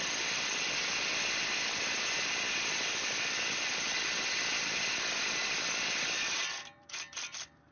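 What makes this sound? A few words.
impact wrench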